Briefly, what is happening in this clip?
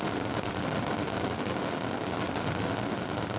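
Fireworks display: a dense, continuous barrage of aerial shell bursts and crackle with heavy rumble.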